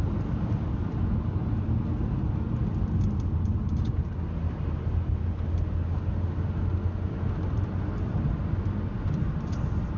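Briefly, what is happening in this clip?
A car's engine and tyres make a steady low rumble, heard from inside the cabin while it drives along at speed.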